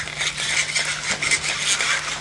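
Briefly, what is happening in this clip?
Sony AIBO ERS-210 robot dog's leg and neck servo motors whirring, with rapid gear clicks, as it rises from sitting and turns.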